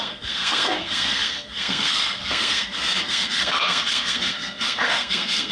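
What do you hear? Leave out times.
Scrubbing a ceramic tile floor by hand.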